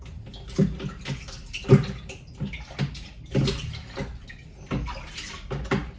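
Water splashing in a run of short splashes about once a second, as a Shapton Kuromaku 5000 whetstone is wetted before sharpening.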